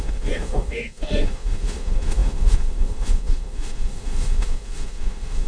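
Strong wind buffeting the camera microphone, a constant low rumble that surges with the gusts. A person's voice makes a couple of short sounds about a half to one and a half seconds in.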